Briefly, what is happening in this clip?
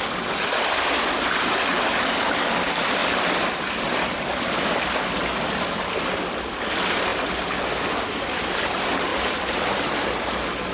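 Wind buffeting the microphone in irregular gusts over waterside noise, with a steady low engine hum from a vessel underneath.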